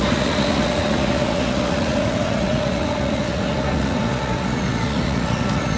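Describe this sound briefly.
RBS Be 4/10 tram rolling toward the listener on a curve of street track: a steady rumble of wheels with a steady whine running over it.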